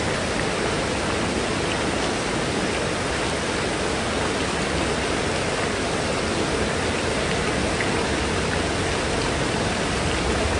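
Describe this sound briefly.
Heavy rain falling steadily on leaves and wet paving, with water pouring off a roof edge: a dense, even hiss that does not change.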